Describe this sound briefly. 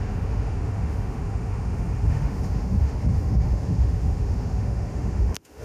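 Low, steady rumble of the Amtrak California Zephyr rolling along, heard from inside a passenger car.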